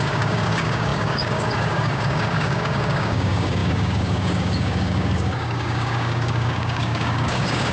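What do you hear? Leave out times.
Tank engine running with the clatter of its tracks, a steady low engine note under a rattling noise.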